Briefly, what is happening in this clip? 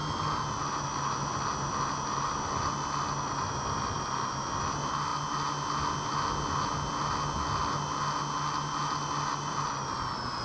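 Twin electric motors and propellers of an RC airplane whining, heard from the camera on board. The pitch wavers a little.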